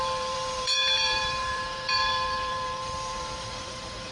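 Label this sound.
bell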